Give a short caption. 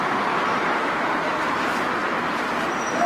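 Steady rushing din of a street during a protest, with a few faint distant calls rising out of it now and then.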